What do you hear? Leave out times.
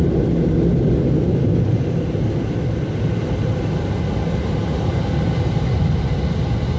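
Mark VII ChoiceWash XT rollover car wash machine running, heard from inside the car as a steady low rumble.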